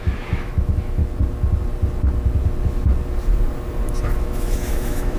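Steady low hum with faint, irregular low thumps, and two light clicks a little past the middle, as of a hand resting on and tapping a laptop touchpad.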